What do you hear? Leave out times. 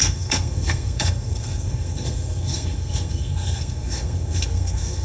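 Garden hose's coupling being screwed back onto an outdoor hose bib by hand.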